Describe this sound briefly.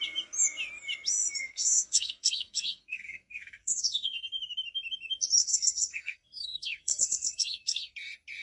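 Caged blue flycatcher (tledekan gunung) singing non-stop: a long, varied run of fast high whistles, trills and chirps with hardly a pause.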